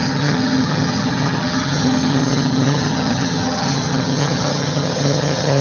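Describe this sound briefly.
Engine of a tractor-pulling machine running hard through a pull.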